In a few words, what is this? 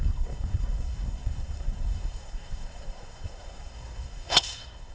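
golf driver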